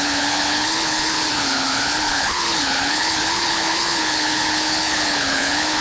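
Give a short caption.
FPV racing quadcopter's brushless motors and propellers whining loudly, heard from the onboard camera.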